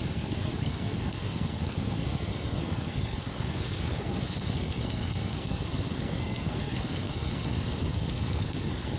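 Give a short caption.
Chopped garlic and sliced onion sizzling as they fry in a nonstick pan, stirred with a spatula.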